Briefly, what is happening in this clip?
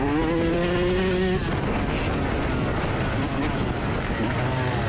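Yamaha YZ125 single-cylinder two-stroke dirt bike engine under riding load, its pitch rising and falling over and over as the throttle opens and closes and the gears change.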